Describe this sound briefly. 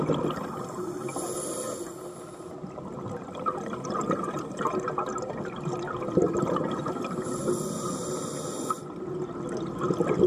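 Scuba regulator breathing heard underwater.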